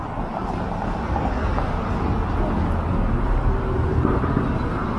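Steady low rumble of city street traffic, with no single vehicle standing out.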